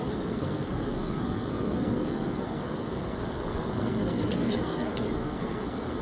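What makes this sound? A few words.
thunderstorm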